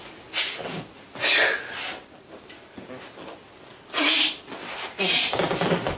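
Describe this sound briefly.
A man's sharp, forceful breaths and hissing mouth sounds, made in time with qigong martial-arts movements.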